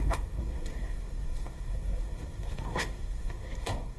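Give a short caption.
A metal fork clicking and scraping against an enamel bowl as it mashes softening margarine. There are scattered faint clicks, some in quick pairs.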